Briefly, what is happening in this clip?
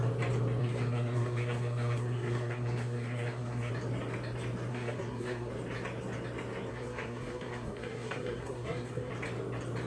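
Gustav Becker regulator wall clock's 8-day movement ticking steadily, with a steady low hum underneath.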